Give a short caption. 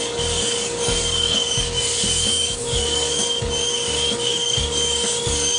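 Bandsaw running with its blade cutting the curved outline of a thick laminated hardwood tray blank. A steady hum carries throughout, with a high whine over it that breaks off briefly several times as the wood is fed.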